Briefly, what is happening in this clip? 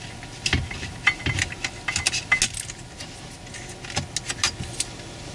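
Scattered, irregular plastic clicks and rattles from hands handling a removed plastic console tray with its wireless charger module and working wiring connectors and clips loose from it.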